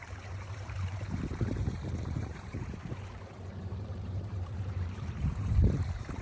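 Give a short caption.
A small creek rushing over a rocky riffle, loud and steady.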